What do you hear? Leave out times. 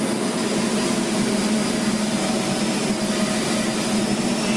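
Jet engine noise heard inside the cockpit of a T-45 Goshawk trainer, whose single turbofan runs steadily on approach to a carrier landing. It is a constant low drone with a high whine that wavers slightly in pitch.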